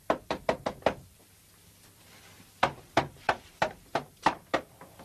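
Knocking at the gate: two runs of about seven quick knocks, the second starting about two and a half seconds in.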